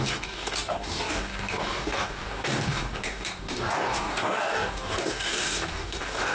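Wooden chopsticks clicking and scraping against ceramic ramen bowls, with noodles being slurped.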